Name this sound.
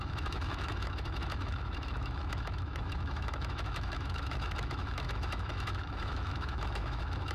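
aircraft engine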